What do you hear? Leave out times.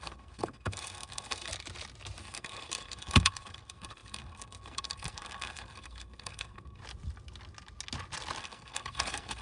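A yellow paper mailer being torn open and its contents, plastic bags of parts, being handled, crinkling and rustling irregularly with small clicks.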